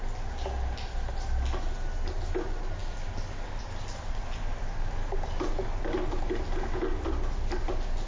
Kos, Greece, rain and thunder
11 April